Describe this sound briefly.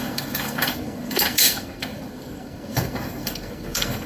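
Clunks, clicks and scrapes of a metal PC power supply being pushed and fitted into a small metal mini PC case by hand. There are a few sharp knocks.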